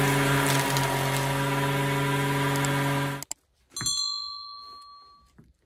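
Jointer running and planing the sawn face of a log slice: a loud, steady machine hum under the noise of the cut, which stops abruptly about three seconds in. About half a second later a single bright metallic ding rings out and fades over about a second.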